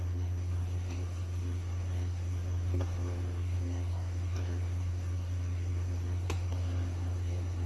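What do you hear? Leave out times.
A steady low hum, with a few faint clicks of a metal spoon against an aluminium pot as soup is stirred slowly.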